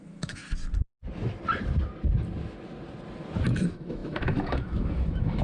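A faint steady hum, then a run of irregular knocks and clunks from a camper door and someone moving out of the camper onto the snow, the loudest knock about three and a half seconds in.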